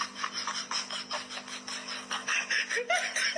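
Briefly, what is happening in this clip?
Kitten chewing and gnawing on a plastic drinking straw: a fast, irregular stream of crackling clicks and rasps.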